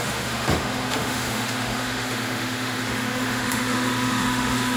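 Excalibur food dehydrator running, its fan giving a steady hum, with a sharp knock about a second in and a few lighter clicks as a tray of dried apple chips is handled.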